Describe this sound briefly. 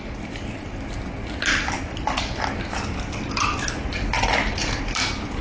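Dogs nosing at a stainless steel bowl of dry kibble: scattered clinks of kibble against the metal bowl and crunching.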